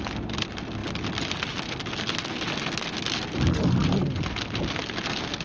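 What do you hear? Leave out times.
Heavy rain beating steadily on glass.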